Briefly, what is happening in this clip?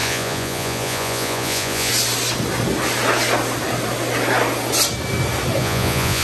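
Pet grooming dryer blowing a steady rush of air from its hose nozzle, with a low hum underneath, running at its one fixed setting. A few brief louder swishes come through as the nozzle moves over the puppy and towel.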